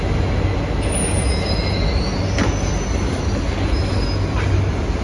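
Cabin sound of an SMRT C151B metro train car running: a steady low rumble with faint high wheel squeals, one rising briefly about a second in, and a couple of sharp knocks.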